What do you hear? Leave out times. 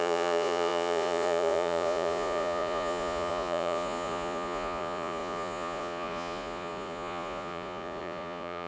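Soviet-built metro train pulling out of the station.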